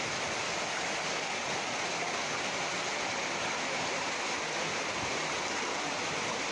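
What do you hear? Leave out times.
Steady rush of water from a waterfall, an even hiss without change.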